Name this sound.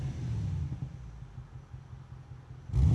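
car exhaust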